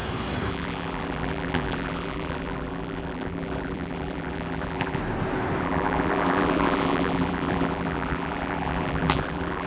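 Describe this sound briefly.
Wind rush and tyre noise from riding an electric bike at speed along a paved walkway, with no voice.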